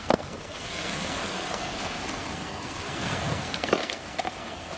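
Waves washing on the shore, a steady rushing noise, with wind on the microphone and a few faint clicks.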